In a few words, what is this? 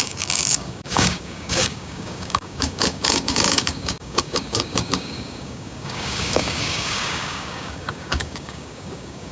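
paper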